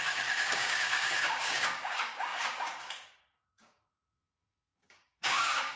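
Built 350 crate V8 cranking on its starter without catching: a whine with a rapid cranking beat that slows and dies away about three and a half seconds in, then after a two-second pause a second crank starts abruptly near the end. The cranking sounds a little wonky, and the failure to fire could mean the ignition timing is way off.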